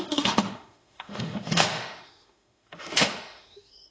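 Instant Pot pressure cooker lid set on the stainless pot and twisted shut by its handle. A few clicks come first, then a scraping turn, then a sharp knock a little after three seconds as the lid seats.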